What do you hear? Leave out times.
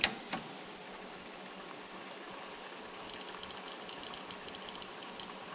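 Sansui SC-1110 cassette deck: three sharp clicks of its piano-key transport buttons.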